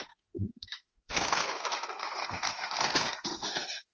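Plastic bag of stiff corn tostada shells being opened and rummaged: crinkling plastic and the brittle shells clattering against each other, a few short rustles at first, then a dense crackling stretch of about three seconds.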